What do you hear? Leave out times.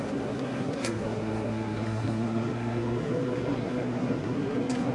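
A car being driven, heard from inside the cabin.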